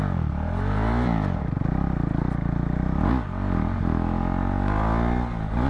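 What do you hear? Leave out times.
KTM Duke 390's single-cylinder engine being ridden, its revs rising and falling several times as the rider opens and closes the throttle.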